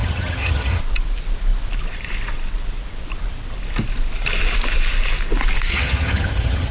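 Water lapping and wind around a kayak, with light knocks of gear on the hull and a burst of splashing about four and a half seconds in.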